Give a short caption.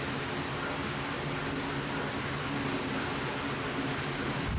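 Steady machine noise like a running fan.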